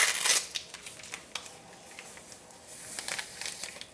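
Crinkling of the packet as lime Jell-O powder is emptied into hot water, loudest in the first half second, followed by soft clicks and rustles of the glass measuring cup being handled.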